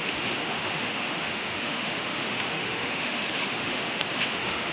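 Steady rushing outdoor background noise, with a short high chirp about three seconds in and a few faint clicks near the end.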